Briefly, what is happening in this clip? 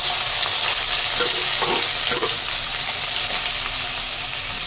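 Ground onion, green chilli and mustard paste hitting very hot oil in a non-stick wok: a loud sizzle and crackle of spattering that starts at once and slowly settles into a steadier fry as a wooden spatula stirs it. The oil is a little too hot, which makes it spatter hard.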